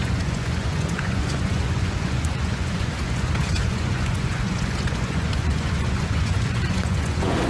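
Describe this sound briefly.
Steady rain falling on wet pavement: a dense patter of small drop ticks over a low rumble.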